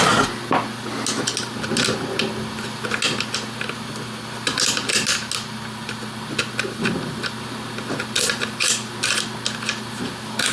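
Light clicks and taps of hands handling a 3D-printed plastic base and small metal nuts and screws on a wooden table, coming in scattered clusters.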